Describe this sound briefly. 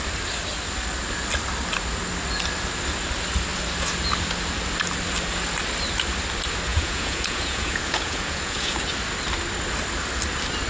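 Mouth sounds of someone eating saucy pork with the hands: irregular wet clicks and smacks of chewing and lip-smacking, over a low steady rumble.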